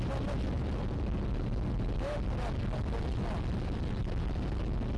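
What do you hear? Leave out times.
Loud, steady drone of a jump plane's propeller engine heard from inside the cabin, mixed with wind rushing past the open door onto the microphone.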